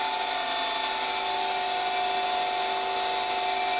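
Daewoo Puma 6G CNC lathe's spindle running freely at speed, a steady whine of several tones over even machine hum. It sounds pretty good: a smooth, healthy spindle.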